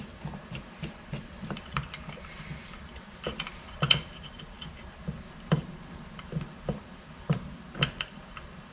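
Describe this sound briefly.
K24 turbocharger being reassembled by hand: irregular light metallic clicks and taps as the back plate is seated and its screws are turned with a screwdriver.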